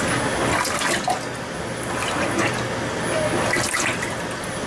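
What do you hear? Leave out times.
Electrolux LTM16 Direct Drive top-load washing machine agitating its load in a rinse.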